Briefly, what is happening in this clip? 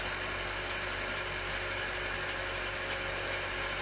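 Bobcat 778 skid-steer loader's diesel engine running steadily as the machine creeps backward to the edge of a trailer deck.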